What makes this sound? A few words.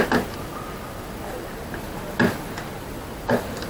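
handling noise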